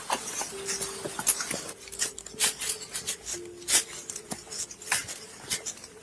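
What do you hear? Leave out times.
Footsteps and the rustle and clicking of clothing and gear, picked up close by a police body camera as officers walk up stairs and through a building.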